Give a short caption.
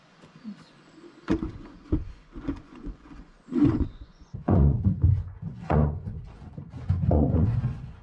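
A string of irregular knocks and thuds, hard objects being handled, knocked together and set down.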